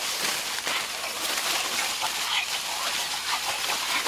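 Leafy branches and dry leaves rustling and crackling steadily as they are handled and trodden. A short rising whine cuts in near the end.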